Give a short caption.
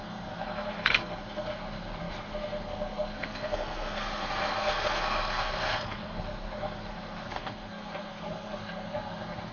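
Metal machine humming steadily with several fixed tones.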